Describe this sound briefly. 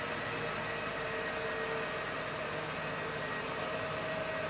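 TCM diesel forklift engine running steadily while the loaded truck drives, its pitch drifting up and down a little.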